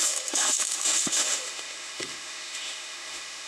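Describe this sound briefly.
Bricks knocking and clinking against each other as they are set by hand.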